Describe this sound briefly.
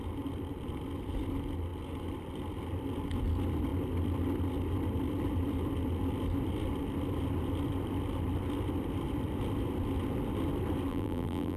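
Steady wind rumble on the microphone and road noise from a bicycle being ridden.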